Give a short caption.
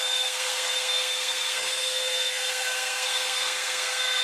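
Revlon One-Step blow-dryer brush switched on.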